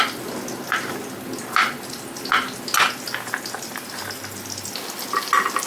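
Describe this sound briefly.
Zucchini frying in a pan of oil.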